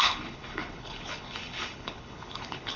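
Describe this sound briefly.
Close-up mouth sounds of a man chewing a soft sub sandwich: wet smacks and small clicks.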